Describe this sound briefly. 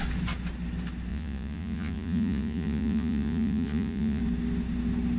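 Pakistani high flyer pigeons cooing.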